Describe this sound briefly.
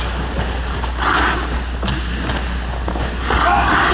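Ice skates scraping and carving on a rink surface, with hockey sticks clacking and pucks striking sticks, pads and boards in sharp knocks scattered through, over a steady low hum.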